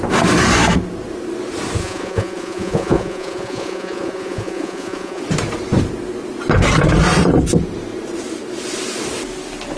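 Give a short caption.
Ceramic plates, bowls and pots being set down and stacked on a wooden countertop: several bunches of clinks, knocks and rattles, over a steady hum.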